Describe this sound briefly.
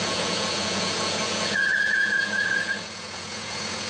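Lathe running steadily while a single-point tool cuts a half-inch pipe thread into a steel rod under coolant, in light cuts.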